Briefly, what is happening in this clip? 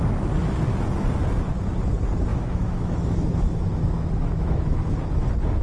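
Wind buffeting a helmet-mounted microphone on a motorcycle at road speed, with the bike's engine running steadily underneath.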